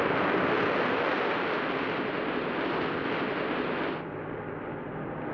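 Heavy sea surf crashing and breaking on rocks: a loud, rushing wash of noise that falls away abruptly about three and a half seconds in.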